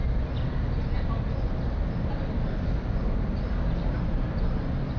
Jiaoxi Station, 礁溪鄉 - In the Square
Sitting in front of the station square, Very hot weather, Traffic Sound